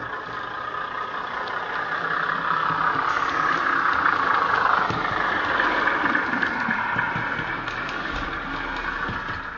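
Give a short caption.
Bachmann Class 101 diesel multiple unit model's DCC sound file, played through a small flat sugarcube speaker.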